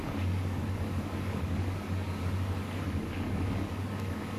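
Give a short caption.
Car engine running and tyres rolling over a rough dirt track, heard from inside the vehicle as a steady low rumble.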